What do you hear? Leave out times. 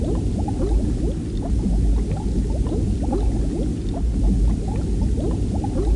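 Continuous underwater bubbling and gurgling of water: a dense low rush full of many small pops.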